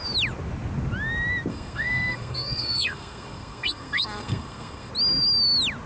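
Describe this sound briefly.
A sheepdog handler's whistle commands to a working border collie.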